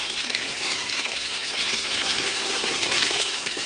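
Steady stream of water pouring from a PVC grow-bed drain pipe into a fish tank's water. The grow bed is draining over its standpipe while its bell siphon has not yet fully engaged.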